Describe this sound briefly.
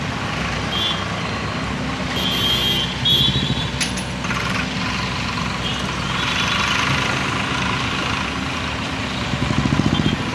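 Komatsu hydraulic excavator's diesel engine running steadily while working.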